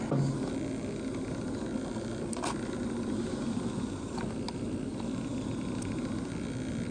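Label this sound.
knock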